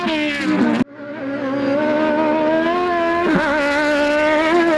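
Engine of a Mini-bodied off-road rally car running hard at high revs on a dirt course, with a brief dip and wobble in pitch around the middle. The sound breaks off abruptly twice, about a second in and near the end, fading back in each time.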